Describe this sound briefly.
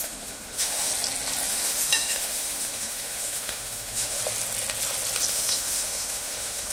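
Moong dal pakoda batter deep-frying in hot oil in a kadai.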